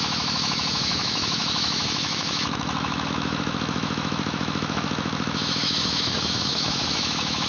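A homemade engine-driven circular saw bench ripping a plank of johar wood, the engine running steadily under the blade. The high hiss of the blade in the wood drops out about two and a half seconds in and comes back about three seconds later as the next cut starts.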